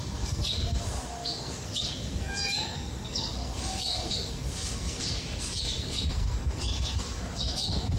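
Small birds chirping repeatedly in short high notes, about one or two a second, over an uneven low rumbling noise that grows louder about five and a half seconds in.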